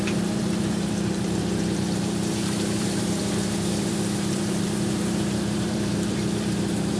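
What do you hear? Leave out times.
Fishing boat's engine running steadily with a deep, constant hum.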